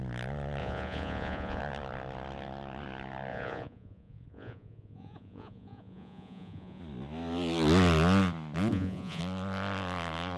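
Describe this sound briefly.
Motocross bike engine revving hard on a jump track, its pitch rising and falling with the throttle.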